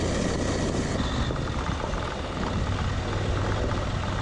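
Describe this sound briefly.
Dual-sport motorcycle engine running steadily under way, mixed with a steady rush of wind noise on the microphone.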